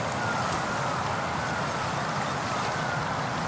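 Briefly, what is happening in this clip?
Steady outdoor background rumble, with a few faint short high chirps over it.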